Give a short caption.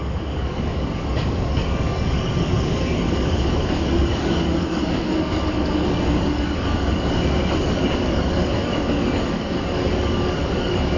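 381 series electric limited express train running into a station and slowing toward a stop. The steady rumble of wheels and running gear carries thin, high squealing tones from the wheels and brakes.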